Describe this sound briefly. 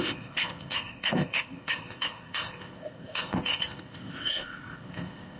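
Steel combination spanner worked on a diesel engine's injector nut.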